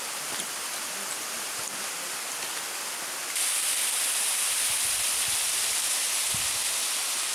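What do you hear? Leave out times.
Steady rush of water falling through a partly frozen waterfall, the water still running behind the icicles.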